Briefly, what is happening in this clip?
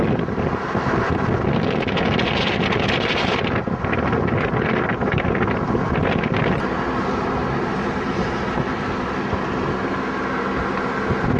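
Wind buffeting the microphone in irregular gusts and crackles, over the steady noise of a car driving along the road.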